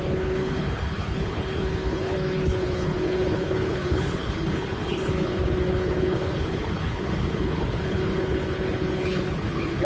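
Distant seaplane's propeller engine droning steadily on its takeoff run across the water, with wind rumble on the microphone.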